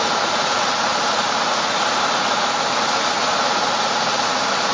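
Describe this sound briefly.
TEPO-AUTO TP901 tunnel car wash machine running: a steady mechanical hum with a constant whine over a hiss of water spray.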